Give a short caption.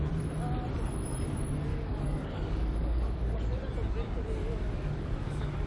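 Street ambience of a busy pedestrian promenade: indistinct chatter of passers-by over a steady low rumble.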